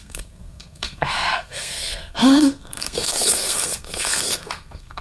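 Close-miked eating sounds: irregular crunching and chewing of spicy blue crab salad, with a short vocal hum about two and a half seconds in.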